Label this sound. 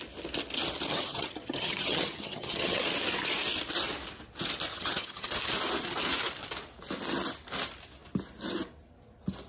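wrapping paper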